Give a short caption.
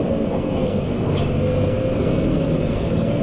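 Intercity coach running along a town street, heard inside the cabin: a steady engine and road rumble.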